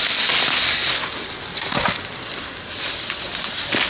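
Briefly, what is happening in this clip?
Potatoes being handled and dropped into a woven bamboo basket.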